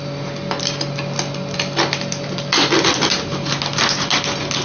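Scattered light clicks and taps from handling the dense, heavy loaf and the bread machine's pan, with a sharper knock a little before three seconds in.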